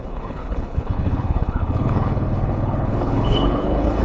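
Royal Enfield single-cylinder motorcycle engine running with a rapid low pulse as the bike pulls away and rides on. The note steadies and grows a little louder from about a second in.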